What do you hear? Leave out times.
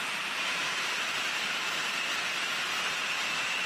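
Sound decoder in a Hornby OO gauge BR Class 50 model diesel locomotive playing its English Electric diesel engine sound through a small on-board speaker, with no deep bass, mixed with the running noise of the model train on the track.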